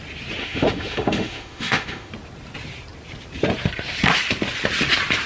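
Paper rustling and crinkling as sheets are handled, with a sharp crack about four seconds in, then dense crackling as a sheet of paper is crumpled up in the hands near the end.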